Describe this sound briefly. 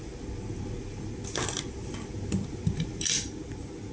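Handling noise of a hard plastic camera mounting bracket: scattered clicks, taps and light scrapes as it is turned in the hands and an Allen key is worked into one of its holes, over a steady low hum.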